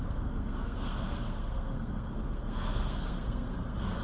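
Short hissing bursts, one every second or so, over a steady low rumble, from cleaning work in the engine bay under the raised hood, heard from inside the car.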